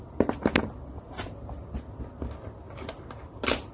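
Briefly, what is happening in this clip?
Paintbrush scrubbing red paint onto paper in short strokes.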